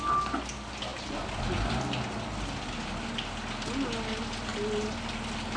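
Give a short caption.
Bobcat skid-steer loader's engine running with its reversing alarm beeping in runs of even, steady beeps as the machine backs up, starting and stopping several times.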